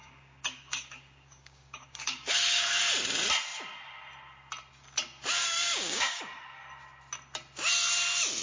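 Nut runner spinning up three times, breaking out nuts on a bolted pipe flange fitted with Velocity Washers. Each run is a rising whine that holds a steady pitch for about a second and winds down. Short metallic clicks come between the runs over a steady low hum.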